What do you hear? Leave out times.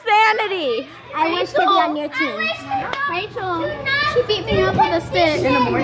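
Several young girls talking and calling out over one another, their voices overlapping too much to make out words.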